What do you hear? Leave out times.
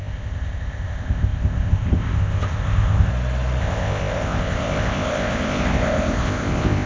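Yanmar 72-horsepower tractor's diesel engine running steadily as it pulls a disc plough through a flooded paddy.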